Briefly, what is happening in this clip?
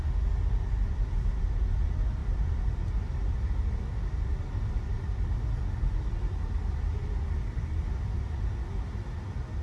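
Steady low rumble of a car on the move, heard from inside the cabin: engine and tyre noise on the road.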